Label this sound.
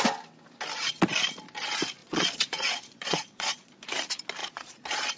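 scraping tool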